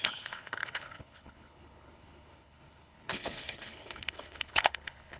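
Chain-link disc golf basket struck by a putted disc: a sudden metallic jangle of the chains about three seconds in, dying away, followed by a sharp clank about a second and a half later.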